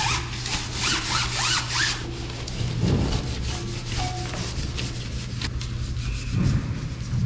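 A cloth rubbing along a bicycle wheel's rim and tyre as it is wiped clean, an irregular scratchy swishing with short squeaks in the first two seconds.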